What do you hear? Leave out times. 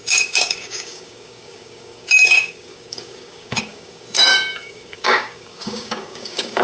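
Ceramic microwave egg-cooker pot clinking and knocking as a utensil scrapes and taps the cooked eggs out of it and the pot is handled: about seven short separate clinks.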